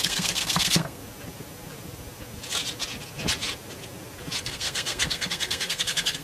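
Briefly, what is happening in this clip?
Coin ring's edge being sanded by hand with sandpaper: spells of rapid back-and-forth scratching strokes, four bursts with short pauses between.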